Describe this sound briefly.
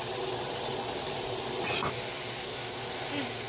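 Vegetables coated in freshly added soy, chilli sauces and vinegar sizzling in a hot nonstick wok while a wooden spatula stirs them, with a steady hiss throughout.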